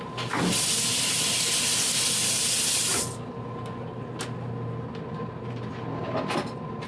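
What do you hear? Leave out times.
Kitchen work sounds.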